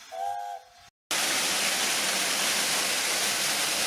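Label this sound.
steam whistle; water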